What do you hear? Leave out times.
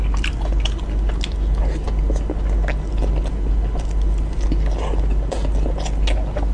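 Close-miked chewing of a mouthful of chicken roti john, a soft bun with chicken filling: irregular wet mouth clicks and smacks, with a steady low hum underneath.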